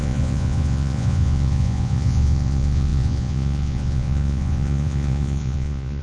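Diesel locomotive engine running with a loud, steady low drone.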